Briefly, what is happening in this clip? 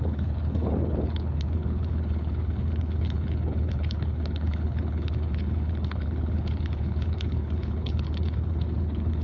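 ATV engine idling with a steady low drone.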